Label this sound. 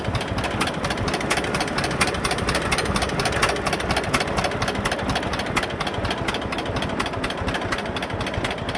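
tractor engine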